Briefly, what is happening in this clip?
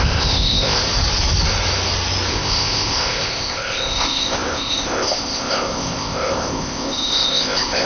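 Insects trilling in the forest: one high, unbroken trill.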